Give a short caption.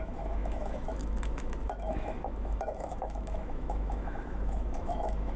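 Shell and cartilage of a marinated swimming crab crackling and snapping as it is pulled apart by hand: an irregular run of small sharp clicks and crunches over a steady low hum.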